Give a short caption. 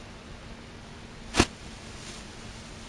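Short, sharp crackles over a faint steady hum.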